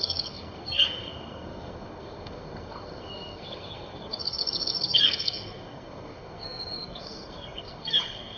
Soundscapes > Nature
AMBLake DorothyLake Dusk, Birds, Lapping Water, Distant Wind ShaneVincent PCT25 20250718
General lake ambience, taken at dusk. Birds, lapping water. This recording, along with the others in this pack, were taken during a 50-day backpacking trip along a 1000 mile section of the Pacific Crest Trail during the summer of 2025. Microphone: AKG 214 Microphone Configuration: Stereo AB Recording Device: Zoom F3 Field Recorder
birds, dusk, lake